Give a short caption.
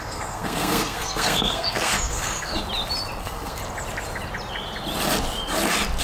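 Knife cutting raw beef tail into pieces at the joints on a plastic cutting board, with irregular knocks and taps of the blade and meat against the board. Birds chirp faintly in the background.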